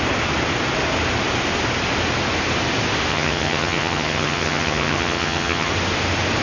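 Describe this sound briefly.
Heavy rain falling steadily, a constant loud hiss.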